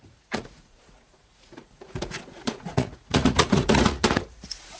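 A heavy television set being shoved off and bumping onto the floor: a single knock, then a run of thuds and clatter that is loudest a little past the middle.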